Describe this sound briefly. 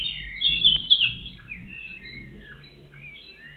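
Dawn chorus.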